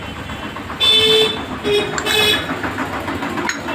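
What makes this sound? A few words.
vehicle horn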